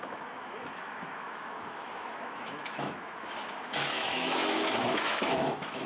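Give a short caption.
Steady outdoor background noise.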